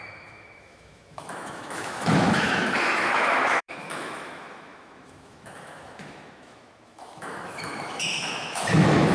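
Table tennis match sounds in an echoing sports hall: a ringing ping near the start, then two loud bursts of noise, one about one and a half seconds in and another about seven and a half seconds in. Each burst is cut off abruptly.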